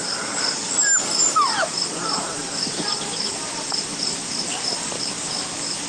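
A six-week-old standard poodle puppy whimpering briefly about a second in: a few short, falling whines. Crickets chirp steadily behind it in a quick, even pulse.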